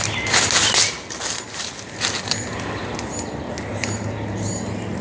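Footsteps crunching through dry leaf litter and twigs, with a sharp crack about a second in. The steps then stop, and a small bird gives short high chirps about every half second.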